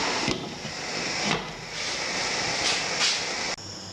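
Steady hiss and sizzle from a pan of steamed vegetable pulao as its lid is lifted and steam pours out, with a couple of light knocks about half a second and one and a half seconds in. The sound cuts off near the end.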